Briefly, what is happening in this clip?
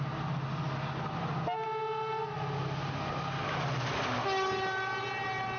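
WDP-4D diesel-electric locomotive (EMD two-stroke V16) running hard as it approaches.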